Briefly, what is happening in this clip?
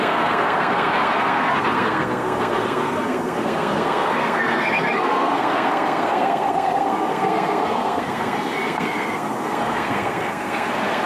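Steady, dense outdoor background din picked up by an old camcorder microphone.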